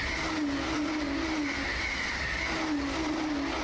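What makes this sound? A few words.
train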